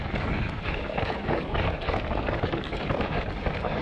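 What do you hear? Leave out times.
Mountain bike descending a rough, rocky trail: tyres rumbling over rock and dirt, with constant clattering rattles from the bike as it is shaken over the rocks.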